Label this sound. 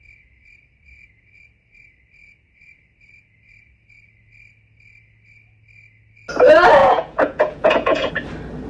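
cricket, cough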